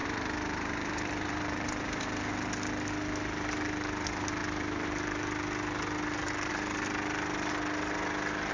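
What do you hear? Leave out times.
Pezzolato PTH 1000/1000 E drum wood chipper, driven by a 250 kW electric motor, running steadily under load as its toothed feed roller draws in sawmill slabs and edgings to be chipped.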